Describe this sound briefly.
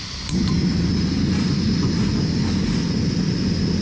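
Metal clicks and handling as a butane canister is screwed onto a camping stove's hose adapter.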